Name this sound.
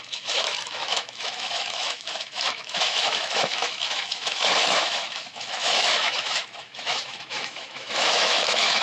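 plastic bag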